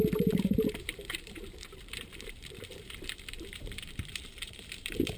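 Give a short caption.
Underwater sound through an action camera's waterproof housing during a free dive.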